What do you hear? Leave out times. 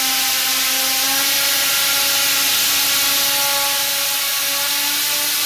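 Drone propeller spinning inside a 3D-printed duct on a static thrust test stand, driven by an electric motor: a loud rushing hiss with a steady motor whine that shifts in pitch a few times.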